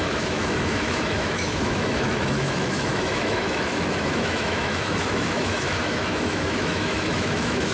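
Loaded CSX rock train's open-top hopper cars rolling past at close range: a loud, steady noise of steel wheels on rail.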